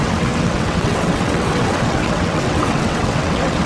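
Ginzan River rushing steadily through the town: an even, unbroken hiss of flowing water.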